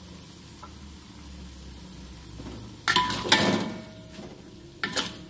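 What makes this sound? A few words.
wok spatula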